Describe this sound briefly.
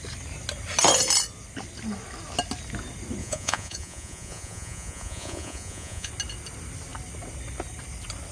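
Dishes and utensils clinking: scattered light taps and clicks.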